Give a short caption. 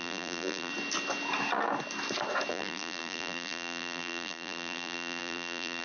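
Plastic shrink-wrap on a cardboard trading-card box being slit with a knife and torn off, with the box handled on a desk: irregular scratching, crinkling and sharp clicks throughout. A faint steady electrical hum and whine sits underneath.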